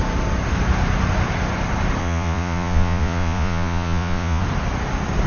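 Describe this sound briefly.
Steady hum of road traffic, an even wash of noise that does not change through the stretch.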